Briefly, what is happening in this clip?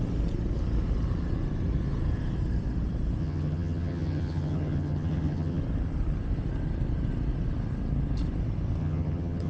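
Road traffic passing: a steady low rumble of cars.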